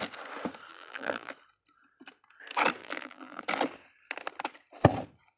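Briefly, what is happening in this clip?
A small knife cutting open a cardboard parcel wrapped in plastic film and packing tape, the plastic crinkling and crackling as it is slit and pulled, in irregular bursts with short pauses.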